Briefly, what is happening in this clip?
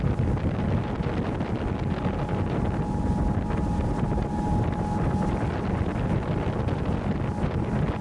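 Fishing charter boat running at speed.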